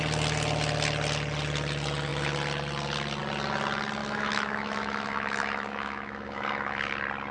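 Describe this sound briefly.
Van's RV-7 light aircraft's piston engine and propeller passing overhead.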